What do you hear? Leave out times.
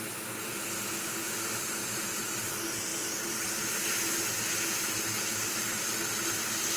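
Hot air rework station blowing a steady hiss of air with its airflow turned up, heating a BGA chip to reflow its solder balls.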